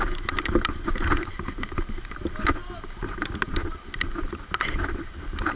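Footsteps splashing and squelching through running water and mud, with water running over rocks and many small irregular knocks. One sharper knock comes about two and a half seconds in.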